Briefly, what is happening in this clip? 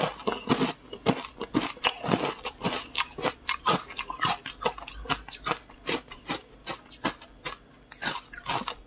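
Close-miked crunching of hard frozen ice chunks being bitten and chewed: rapid, irregular cracking crunches throughout.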